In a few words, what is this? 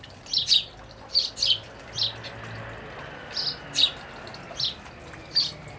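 sparrow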